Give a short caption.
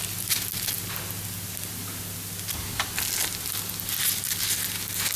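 Battered, fried zucchini fritters being torn apart by hand, giving several spells of crackly tearing over a faint steady low hum.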